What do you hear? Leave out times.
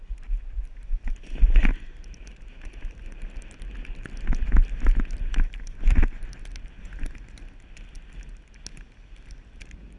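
Plastic sled sliding down a snowy hill.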